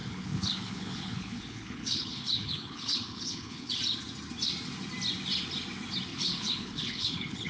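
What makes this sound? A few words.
bird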